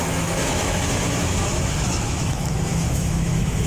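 Steady low engine rumble and road traffic noise, heard from an open tricycle sidecar as a tractor-trailer hauling a shipping container passes alongside.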